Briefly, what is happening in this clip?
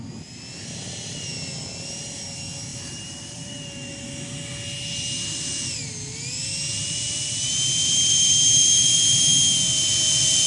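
Electric ducted fan of a radio-controlled BAE Hawk jet model (MB1 motor, Wemotec rotor) whining steadily as it taxis.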